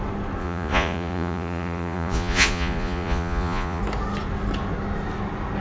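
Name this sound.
room tone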